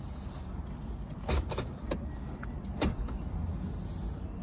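Steady low rumble of a car's cabin, with two sharp clicks about a second and a half apart.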